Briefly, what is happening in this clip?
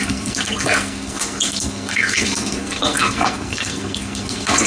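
Call ducklings paddling and dabbling in shallow bathtub water: a constant patter of small splashes and drips.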